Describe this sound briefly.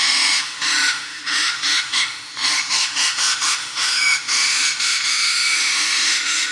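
TMR Performance 49cc two-stroke engine with its expansion pipe, in a Primal RC Raminator large-scale RC monster truck, revving up and falling back again and again as the throttle is worked.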